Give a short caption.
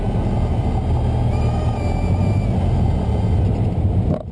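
Cessna 150's four-cylinder Continental O-200 engine and propeller running steadily at approach power, over heavy rushing air noise.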